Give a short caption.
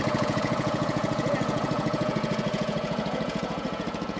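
Small 7-horsepower single-cylinder petrol engine of a homemade mini tractor running with an even, rapid beat as the tractor is driven.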